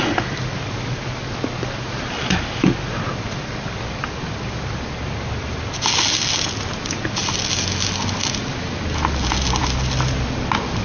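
Soldering iron working a fluxed joint on a wire model truss: quiet crackling hiss as the flux sizzles and the solder flows, coming in spells over the second half, with a few light clicks of the iron and wire earlier on.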